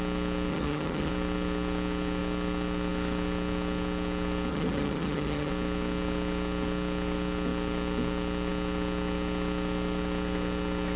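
Steady electrical mains hum: a constant low drone made of a few fixed tones, with a faint high whine above it and no other sound.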